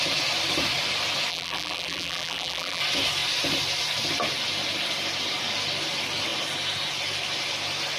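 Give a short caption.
Chicken pieces frying in hot ghee with ginger-garlic paste in a metal pan: a steady sizzle.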